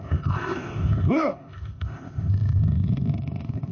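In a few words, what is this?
leopard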